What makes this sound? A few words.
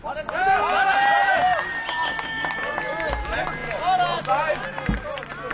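shouting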